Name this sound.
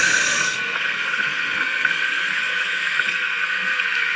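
diver bubbles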